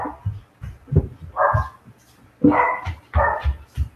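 A dog barking repeatedly: six or seven short barks spread across a few seconds.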